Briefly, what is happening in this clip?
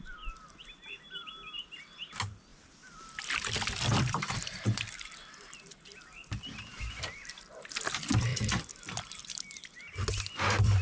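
Water being poured and sloshed in a vessel, in several irregular bursts.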